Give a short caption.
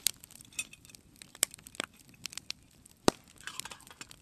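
Campfire of split dry spruce crackling, with irregular sharp snaps and pops over a low steady hiss.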